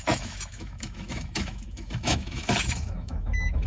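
Scattered clicks and rustles of handling close to a phone microphone inside a car, over a low cabin rumble that grows louder near the end. A short high beep sounds about three and a half seconds in.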